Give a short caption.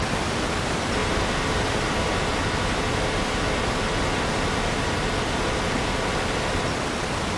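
Loud, steady static hiss covering the whole recording, with no words coming through.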